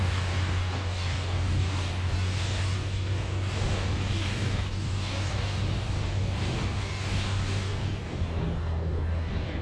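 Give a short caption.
Outboard motor of a fishing boat running at speed with a steady low drone.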